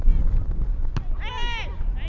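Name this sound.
children shouting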